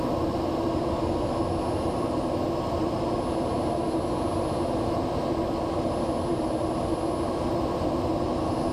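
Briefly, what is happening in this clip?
Steady cockpit drone of the ER-2's single F118 turbofan jet engine and the airflow over the canopy, heard from inside the cockpit, with a constant low hum.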